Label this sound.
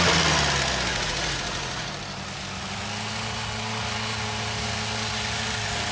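engine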